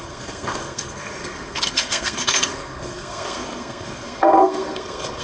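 Hand tools and steel engine parts being handled on a diesel engine under overhaul: a low hum stops early, a few light metal clicks follow in the middle, and a louder clank with some ringing comes about four seconds in.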